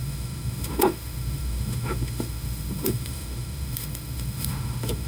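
Scissors snipping deer body hair: two sharp snips about two seconds apart, with fainter clicks between and after, over a low steady hum.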